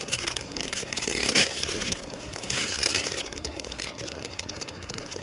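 Kettle of water heating on a portable gas stove: a steady hiss full of fine crackles.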